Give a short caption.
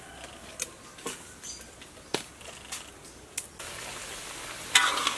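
Saucy stir-fry simmering and sizzling in a wok over a wood fire, with a metal ladle clicking and scraping against the pan.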